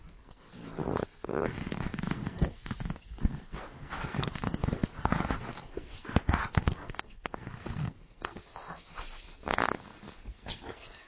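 Goats feeding at a wooden hay rack: irregular rustling and crackling of dry hay, with many short knocks.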